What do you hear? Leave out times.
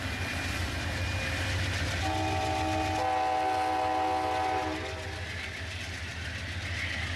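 Amtrak GE P42DC Genesis diesel locomotives pulling away with a steady low engine rumble, their horn sounding for the grade crossing ahead.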